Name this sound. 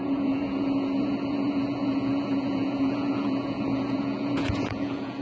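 machine hum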